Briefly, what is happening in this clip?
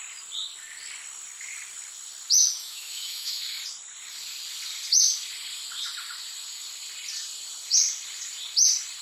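Forest ambience.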